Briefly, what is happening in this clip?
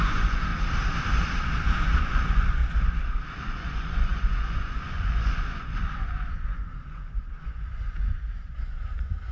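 Wind buffeting the microphone of a skier's action camera during a fast run, with the hiss and scrape of skis on packed snow.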